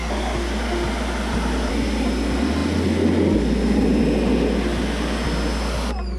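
Craftsman CMEPW2100 2100 psi electric pressure washer spraying a jet of water onto a car's engine bay: a loud, steady hiss of the spray over a low hum. The spray cuts off suddenly about six seconds in.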